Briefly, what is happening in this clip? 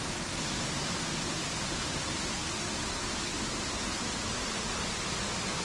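Rushing water of a small snow-melt river, a loud, steady rush whose hiss shifts slightly a few times.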